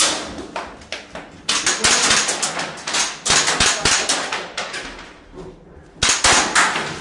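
Rapid gunfire from M4A1 carbines: one shot right at the start, then a fast string of shots from about two to four seconds in, and another string starting about six seconds in.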